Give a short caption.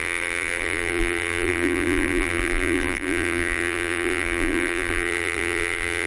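Onboard sound of a 600cc micro sprint car's engine racing on a dirt oval. Its pitch repeatedly climbs on full throttle and drops as the driver lifts for the turns.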